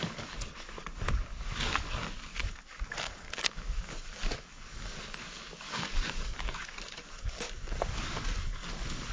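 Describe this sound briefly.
Irregular rustling, crinkling and small clicks from a backpack and the bags and gear inside it being rummaged through and unpacked by hand.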